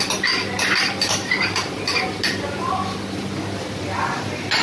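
A spoon clinking and scraping against a bowl as chopped onions are knocked out into a pan of mutton: a quick run of knocks in the first two seconds or so, then a pause and a couple more near the end.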